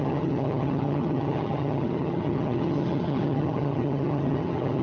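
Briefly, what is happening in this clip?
A steady low hum under faint hiss.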